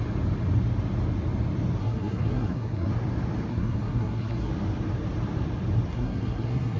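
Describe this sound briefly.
Steady low road and engine rumble inside a moving car.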